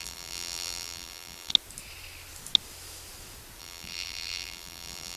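Two sharp computer mouse clicks about a second apart, over a faint low hum.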